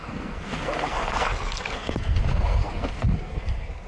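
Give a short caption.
Water splashing and sloshing in uneven swells.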